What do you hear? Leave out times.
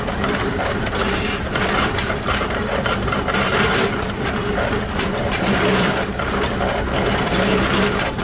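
Running gear of a Shay geared steam locomotive heard up close at the truck: bevel gears and shafting turning and wheels running on the rails, a steady mechanical clatter while the locomotive is under way.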